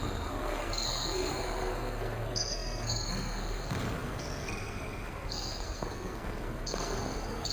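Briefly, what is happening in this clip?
Basketball game in a large gym hall: the ball bounces repeatedly on the court and sneakers squeak in short high-pitched chirps as players run and cut, with the sounds echoing around the hall.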